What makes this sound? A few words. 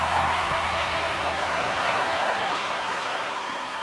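crowd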